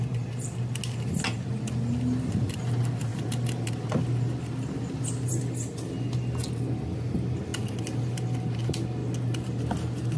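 Scattered light clicks and taps of small plastic parts and screws being handled while the singing fish's plastic body is reassembled, with a quick cluster of clicks near the end. A steady low hum runs underneath.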